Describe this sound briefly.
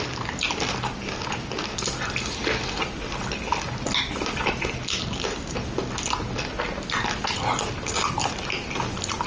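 Close-miked eating of a fried chicken wing smothered in chili sambal: wet chewing, lip-smacking and sucking meat off the bone, in a dense run of irregular smacks and clicks.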